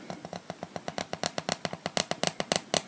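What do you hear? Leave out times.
Reed calligraphy pen scratching across paper while drawing a curved stroke.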